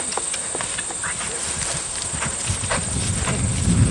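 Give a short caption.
Thoroughbred horse cantering on grass turf.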